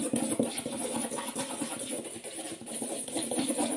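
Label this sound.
marker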